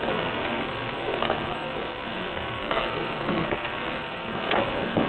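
Steady background hiss with a few faint, scattered clicks and small knocks.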